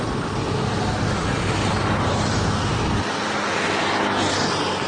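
Steady roar and rumble of a WAG-9 electric locomotive hauling a loaded container freight train as it approaches. The deep part of the rumble drops away suddenly about three seconds in.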